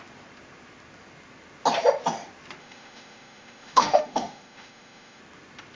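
A person coughing: two short bouts about two seconds apart, each of two or three quick coughs.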